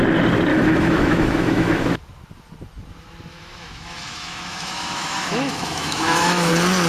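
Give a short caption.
Citroën C2 VTS rally car's 1.6-litre four-cylinder engine running hard at steady revs, heard from inside the cabin over road noise from the gravel.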